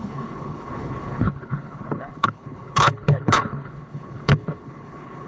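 Strong wind buffeting the microphone as a steady rumble, with several sharp, loud knocks in the middle, the loudest sounds here.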